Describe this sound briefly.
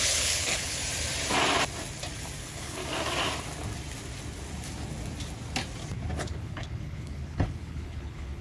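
Noodles, beef and vegetables sizzling in a stainless steel wok while a metal ladle stirs and scrapes them.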